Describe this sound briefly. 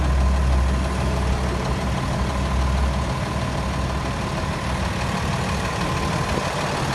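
Diesel engine of a Freightliner M2 106 truck idling steadily.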